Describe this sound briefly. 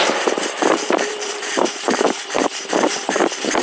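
Road bicycle climbing a steep hill on cracked asphalt: irregular clicks and rattles from the bike as it jolts over the rough surface, over a steady hiss.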